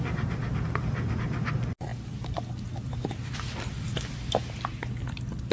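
Siberian husky panting briefly, then gnawing on a chew stick: irregular soft clicks and crunches of teeth on the stick.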